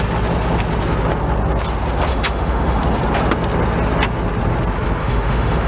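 An engine idling with a steady low hum and a fast, even high ticking, about five ticks a second. Three sharp clicks come about two and a half, three and a half and four and a half seconds in as a hand works at a car battery being tested.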